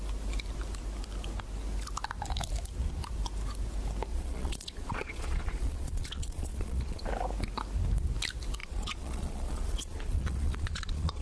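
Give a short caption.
Continuous crunching and clicking noises, dense and irregular, over a steady low rumble.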